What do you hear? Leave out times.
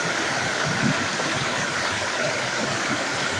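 Small stream cascading over rocks, a steady rushing of water.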